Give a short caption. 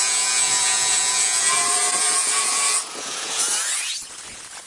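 Angle grinder dressing the welded seam of an aluminium pontoon tube.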